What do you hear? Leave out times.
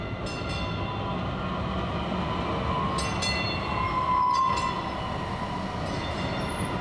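DART Kinkisharyo light rail train running on street track, its rumble growing as it draws near and passes, while a warning bell dings over and over.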